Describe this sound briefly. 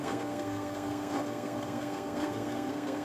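Canon G-series ink-tank printer running its ink-charge cycle, drawing ink through its tubes to the print head.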